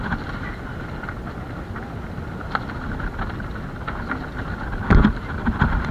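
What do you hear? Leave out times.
Mountain bike rattling and clattering as it rolls down a rough, rocky dirt trail.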